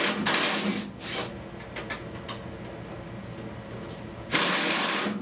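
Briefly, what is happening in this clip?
Cordless impact driver run in three bursts.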